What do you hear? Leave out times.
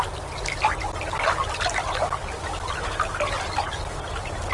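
Gentle water lapping and trickling in small irregular splashes, a soft-waves relaxation sound, over a faint low steady hum.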